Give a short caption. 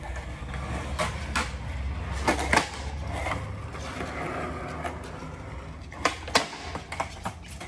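Skateboard wheels rolling on a concrete floor with a steady low rumble, broken by about a dozen sharp clacks as the board is popped and slapped down on the concrete.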